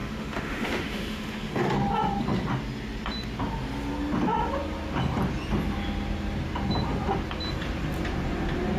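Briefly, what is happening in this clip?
Colour office photocopier making a copy. A few clicks and knocks come first.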